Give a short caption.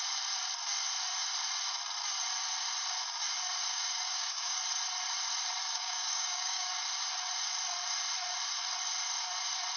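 Quorn tool and cutter grinder's wheel running and grinding an Acme tap's threads down to diameter, taking a couple more thou off the oversized portion: a steady hiss with a slightly wavering whine.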